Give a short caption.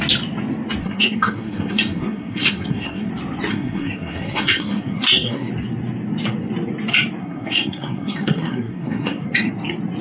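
Wet, irregular smacking and squishing of a person eating rice and curry by hand: mouth clicks and chewing, with the odd squelch of fingers in the food, over a steady low hum.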